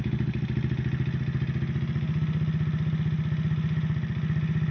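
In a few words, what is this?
scooter engine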